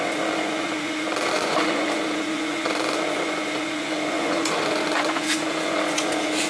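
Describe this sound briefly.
Stepper motors driving a rose engine lathe's spindle and rosette, running with a steady whine.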